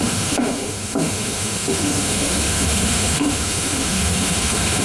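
Wooden spatula stirring and scraping a thick grated-coconut and sugar-syrup mixture around a non-stick frying pan, with a few sharp knocks of the spatula against the pan. The mixture sizzles steadily underneath as it is cooked down toward the point where it will set.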